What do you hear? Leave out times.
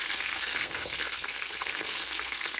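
Eggs frying in shallow oil in a skillet.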